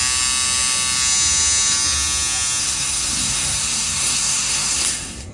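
Kemei KM-6559 cordless trimmer running with its nose-hair trimmer head fitted: a steady motor hum with many overtones. It is switched off with a click about five seconds in.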